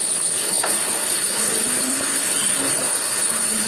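A steady, high-pitched insect drone, a chorus of forest insects, with one brief click a little under a second in.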